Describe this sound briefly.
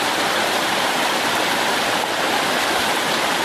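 Small mountain stream cascading over rocks into a pool: a steady rush of water.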